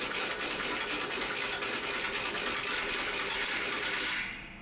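The remote-controlled winch of a homemade telescoping light mast winding in its string to raise the mast, a loud, fast mechanical rattle of clicking that stops about four seconds in.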